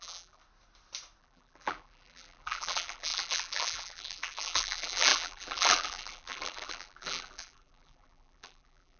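Foil wrapper of a Panini Contenders Baseball card pack crinkling as it is torn open by hand. A few light clicks come first, then a dense crackle of foil from about two and a half seconds in, lasting about five seconds.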